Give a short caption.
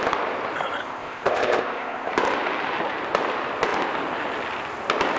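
Aerial fireworks going off.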